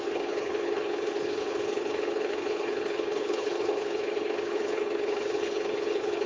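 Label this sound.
projector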